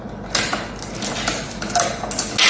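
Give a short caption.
Light clicks of a small key and lock on a parking barrier's casing.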